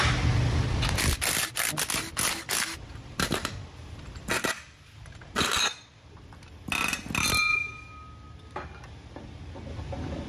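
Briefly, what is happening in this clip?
Metal parts of a differential being handled on a bench.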